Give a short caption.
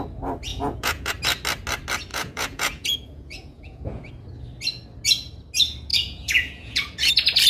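Male Javan myna (jalak kebo) singing in bouts of rapid, sharp chattering notes, mixed with longer, harsher calls, with short pauses between bouts.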